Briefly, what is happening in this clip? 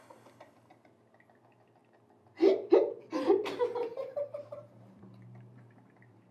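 A person's short, hiccup-like vocal sounds.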